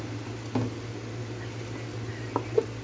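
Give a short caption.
Wooden spoon stirring a thick harees mixture of grain and milk in a cooking pot, with a few sharp knocks of the spoon against the pot.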